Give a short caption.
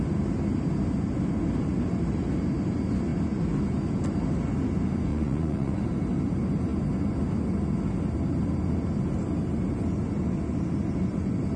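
Steady, loud engine and airflow noise inside a jet airliner's cabin during the descent to land.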